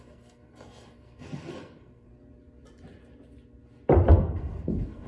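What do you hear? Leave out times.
A compound bow shot fired with a back-tension release.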